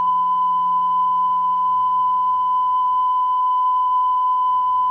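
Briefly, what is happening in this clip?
A steady, high-pitched test tone: one unbroken pitch held without change, over faint hiss.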